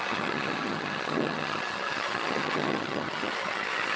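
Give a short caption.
Massey Ferguson 8480 tractor's six-cylinder diesel engine running steadily under load, pulling a Sulky combination drill.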